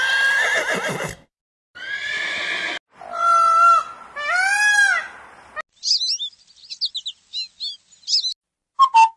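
Horses neighing, four whinnies one after another, followed by a house sparrow's quick high chirps. Near the end a bird gives two short, loud calls.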